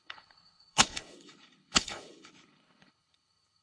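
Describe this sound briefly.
Three shotgun shots at flying doves, each with a fading tail.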